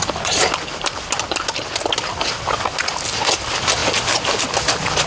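Boiled duck eggshells cracking and crackling as they are peeled by hand: a quick, irregular run of sharp clicks.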